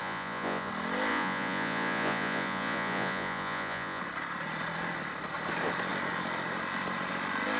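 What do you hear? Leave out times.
Honda CRF250R's single-cylinder four-stroke motocross engine under hard riding, revving up and down repeatedly as the throttle is worked.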